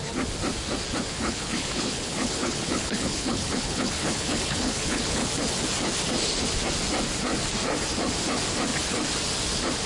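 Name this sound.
bee smoker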